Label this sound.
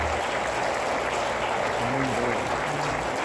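applause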